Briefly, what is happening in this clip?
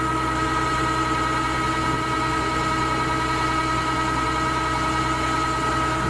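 Kubota DC-70G Plus combine harvester's diesel engine running at a steady speed, with a constant high whine over the engine note, while the grain-unloading auger feeds rice into sacks.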